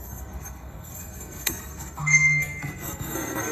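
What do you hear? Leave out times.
Aluminium door-frame sample being handled and its leaf swung open on a barrel-type door hinge: soft rubbing.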